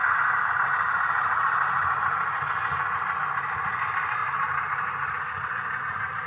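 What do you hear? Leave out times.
HO-scale model diesel locomotive pulling covered hoppers along the track: a steady hum and rolling rattle from its motor, gears and wheels on the rails.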